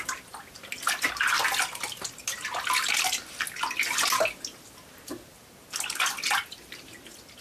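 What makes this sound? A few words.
water splashing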